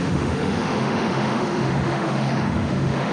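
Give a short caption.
Propeller engines of a twin-engine plane droning loudly as it flies a low, steeply banked pass.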